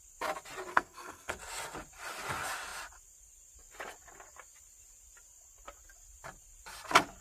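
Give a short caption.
Bamboo knocking and scraping in several separate bouts.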